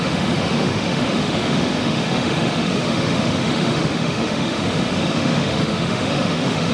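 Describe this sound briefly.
Helicopter in flight heard from inside the cabin: the steady drone of the rotor and turbine engine, with a thin steady whine above it.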